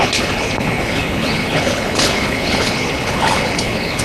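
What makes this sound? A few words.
forest ambience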